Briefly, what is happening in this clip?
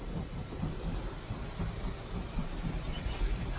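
Water spray and wash equipment of a tunnel car wash pouring and drumming over the car, heard from inside the cabin as a steady low rumble.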